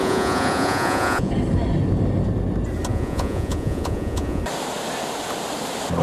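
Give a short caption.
Quick-cut series of off-road 4x4 clips.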